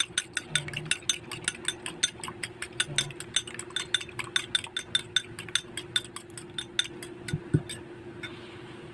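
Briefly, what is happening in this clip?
Fork beating an egg in a ceramic bowl.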